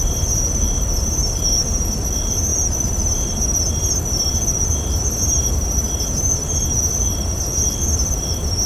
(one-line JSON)
{"title": "Zhongxing Rd., Guanyin Dist., Taoyuan City - Insects sound", "date": "2017-09-20 23:35:00", "description": "Late night street, Grass, Insects, Zoom H2n MS+XY", "latitude": "25.04", "longitude": "121.08", "altitude": "12", "timezone": "Asia/Taipei"}